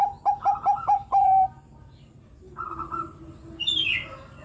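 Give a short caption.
A zebra dove (perkutut, Bangkok type) cooing in repeated phrases. Each phrase is a quick run of staccato notes that opens on a higher note and falls.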